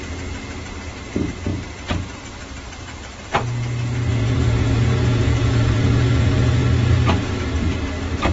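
Switch clicks, then a Broan can-light exhaust fan starts and runs with a steady low hum that grows louder as it spins up; after a few seconds another click and the hum dies away, with one more click near the end.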